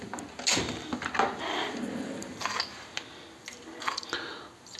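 A teaspoon scooping citric acid crystals from a small jar, with several sharp clicks and clinks against the jar and a low scraping in between.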